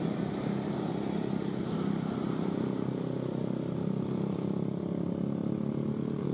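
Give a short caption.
Slow road traffic on a hill: motorcycle and car engines running steadily as vehicles creep past.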